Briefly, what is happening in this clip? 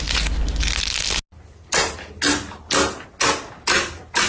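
Slime being pressed and squeezed by hand.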